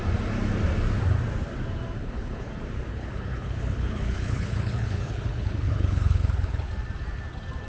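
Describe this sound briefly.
Street traffic of passing motorbikes, tuk-tuks and cars.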